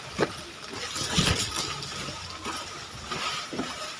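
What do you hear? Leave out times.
Rustling and crackling of a bundle of freshly cut elephant grass (Napier grass) being carried, its long leaves brushing together and against the camera with uneven scrapes and small knocks.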